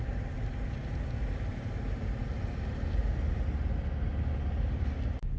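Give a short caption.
Steady low rumble of a car's engine and tyres, heard from inside the cabin as it drives.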